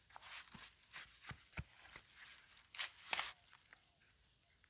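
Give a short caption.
Hand digging in dry, crumbly soil: a digging tool strikes and scrapes the earth around a wild yam tuber, with irregular crunching knocks and the rustle of dry leaves and roots.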